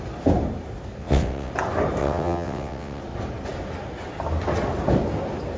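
Bowling alley din: a steady rumble of bowling balls rolling down the lanes, broken by several sharp clatters of balls striking pins, the loudest about a second in.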